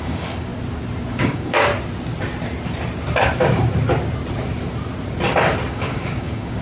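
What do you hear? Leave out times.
Handling noise from a picture frame and its mat board being worked on by hand: several short knocks and scrapes.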